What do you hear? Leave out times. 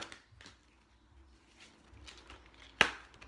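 Stiff pages of a spiral-bound flip book being leafed through by hand.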